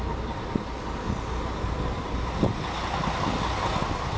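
Steady low rumble of motor traffic, with a couple of light knocks.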